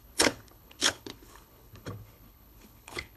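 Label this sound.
slime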